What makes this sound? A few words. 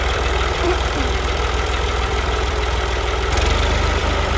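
tractor engine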